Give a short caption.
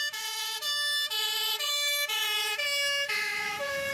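Dutch fire engine's two-tone siren alternating rapidly between a high and a low note.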